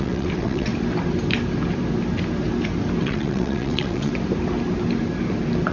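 A person chewing a mouthful of pasta with green beans and potato, small wet mouth clicks scattered through, over a steady low hum.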